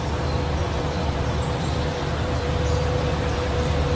вулиця Нагірна, Вінниця, Вінницька область, Україна - Alley12,7sound13natureconversations
Ukraine / Vinnytsia / project Alley 12,7 / sound #13 / nature - conversations